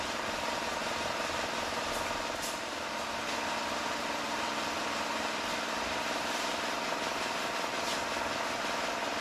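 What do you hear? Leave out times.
A machine runs with a steady hum made of several held tones.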